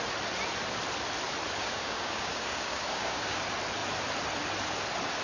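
Shallow river water rushing over rocks in a riffle, a steady, even rushing.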